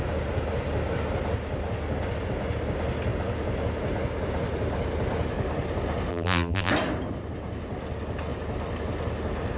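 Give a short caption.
Baldwin S12 diesel switcher locomotive idling with a steady low rumble, with a few brief sharp metallic sounds around the coupler, one of them ringing briefly.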